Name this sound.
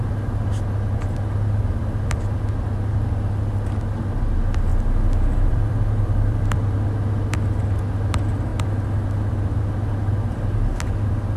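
pickup truck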